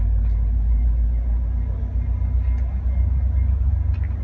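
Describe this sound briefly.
Diesel locomotive horn of an approaching VIA Rail passenger train, sounding several notes at once: two short blasts.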